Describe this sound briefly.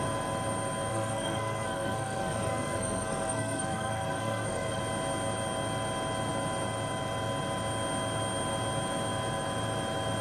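Helicopter cabin noise in flight, heard from inside the cabin: a steady dense rumble of engine and rotor with several high whining tones held unchanged.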